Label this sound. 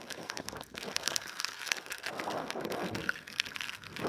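skis on snow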